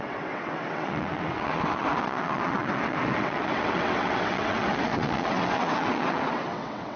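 A road vehicle passing by: a rushing noise that builds about a second in, holds for a few seconds and fades away near the end.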